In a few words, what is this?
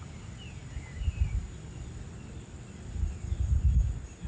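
wind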